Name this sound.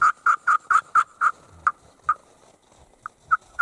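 turkey call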